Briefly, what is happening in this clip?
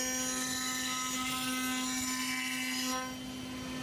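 Wood router running at speed with a bearing-guided bit cutting camphor laurel: a steady high motor whine over the hiss of the cut.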